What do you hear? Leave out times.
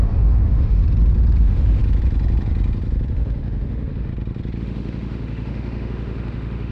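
Ducati Panigale V4 Speciale's V4 engine running as the bike rides along at speed, with wind rush on the microphone.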